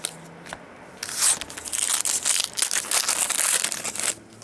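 A trading-card pack's shiny foil wrapper being torn open and crinkled by hand: a dense crackling that starts about a second in and lasts about three seconds, after a few light clicks of cards being handled.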